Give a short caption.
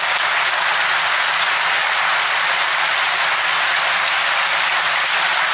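Steady rain falling, an even hiss of many drops with now and then a slightly sharper tick.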